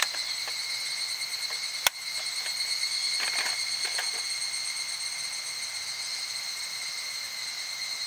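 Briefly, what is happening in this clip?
A steady, high, finely pulsing chorus of insects, likely crickets, shrilling through the forest.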